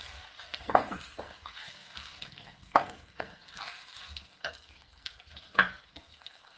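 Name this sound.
frying food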